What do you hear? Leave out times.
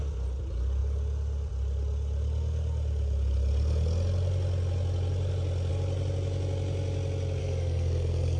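Orchard forklift's engine running steadily with a low drone while it lifts bins.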